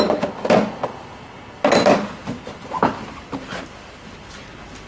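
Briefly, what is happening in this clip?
Empty bottles and cans being gathered and dropped into a plastic crate: some twenty separate clinks and clatters at irregular intervals.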